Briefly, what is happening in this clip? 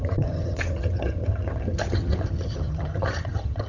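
Close-up eating sounds of a man chewing and slurping Samyang Buldak carbonara instant noodles, with sharp wet mouth clicks scattered throughout.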